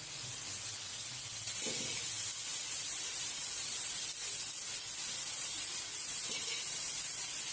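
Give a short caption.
Small dried fish frying in groundnut oil and masala in a kadai: a steady high sizzling hiss, with a few faint knocks.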